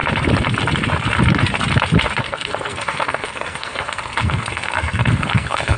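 A vegetation fire burning in trees and shrubs, with dense, irregular crackling throughout.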